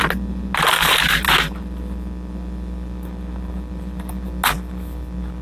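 Clear plastic wrapping being pulled off a phone box: a burst of crinkling for about a second near the start, then near quiet with one short tap a little before the end.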